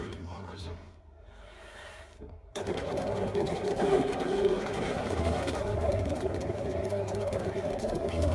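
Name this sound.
drill press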